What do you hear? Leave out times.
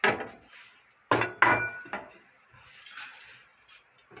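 Ceramic plate set down on a wooden cutting board among other kitchenware.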